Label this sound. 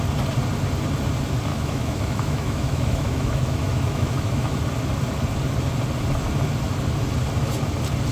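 cooking pot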